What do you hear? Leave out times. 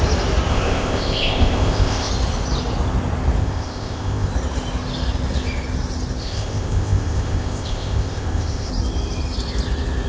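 Outdoor ambience: a low steady rumble with a faint hum, over which faint birds chirp now and then.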